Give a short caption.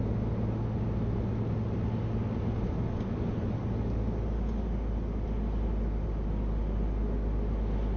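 MAN TGX semi-truck driving on the road: a steady, loud, low diesel engine drone with road noise, heard from inside the cab.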